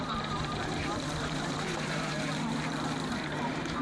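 Crowd of people talking at once, an indistinct babble of many voices, with a steady low hum underneath that stops near the end.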